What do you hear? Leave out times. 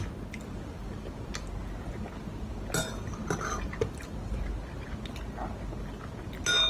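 Metal spoon clinking against a ceramic soup bowl while eating: a few sharp ringing clinks.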